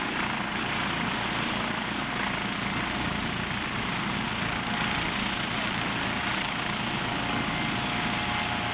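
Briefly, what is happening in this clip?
Eurocopter EC155 twin-turbine helicopter running loud and steady: a constant turbine whine over fast rotor pulsing.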